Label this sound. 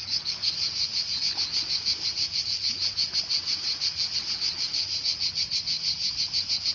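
cicada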